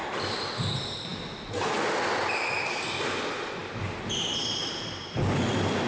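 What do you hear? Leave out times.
A squash rally: the small rubber ball is struck by rackets and slams off the court walls in several sharp, echoing thuds, with short high squeaks of shoes on the wooden court floor in between.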